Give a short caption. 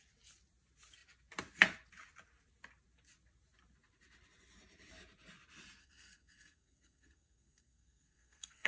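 Plastic blister packaging with its card backing being cut and pulled apart by hand: crinkling plastic and card broken by sharp snaps and clicks.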